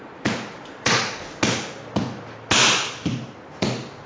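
A steady series of sharp strikes, a little under two a second, each trailing off briefly, with one louder strike near the middle.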